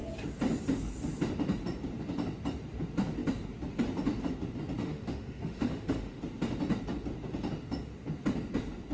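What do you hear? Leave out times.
Red-and-white Kintetsu electric commuter train pulling out of the platform. Its motors whine, rising in pitch as it gathers speed.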